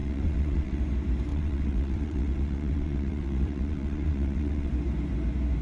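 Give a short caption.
Steady low rumble of cabin noise inside a Boeing 737-800 airliner, even throughout with no sudden sounds.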